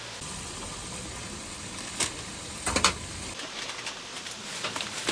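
Steady street background noise with a few short clicks and rustles from takeaway packaging being handled: once about two seconds in, a pair around three seconds, and again near the end.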